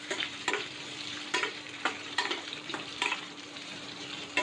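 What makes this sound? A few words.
frying food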